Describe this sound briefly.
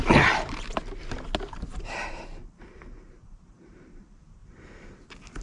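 Bicycle ridden over a dirt trail: scattered ticks and rattles from the bike on rough ground, with several short, loud rushes of noise.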